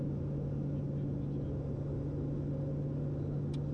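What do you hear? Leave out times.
The LET L-410's twin turboprop engines and propellers drone steadily, heard from inside the cabin on approach. A strong, low, steady hum sits over a broader rumble.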